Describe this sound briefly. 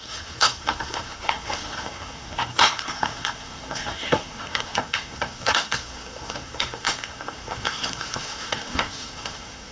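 Plastic snap clips of the Asus X54C's LCD bezel popping loose as the bezel is pried off the screen lid by hand. Irregular sharp clicks and crackles of plastic come one after another.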